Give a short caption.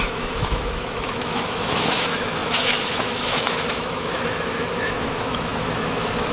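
Honey bees buzzing in a dense cloud around a hive box, a steady hum that grows slightly louder: a displaced colony whose bees are airborne and settling into the new box.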